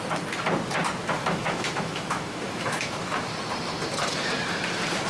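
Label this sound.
clicks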